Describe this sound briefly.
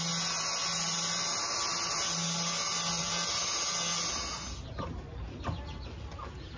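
Angle grinder fitted with a wire brush running steadily against a clamped forged steel blade, scouring off rust and forge scale.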